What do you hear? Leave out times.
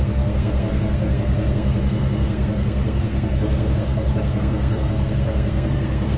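A river cruise ship's diesel engine running steadily: an even low rumble with a fine, rapid pulse.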